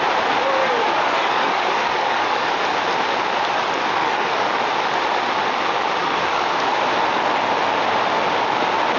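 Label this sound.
rain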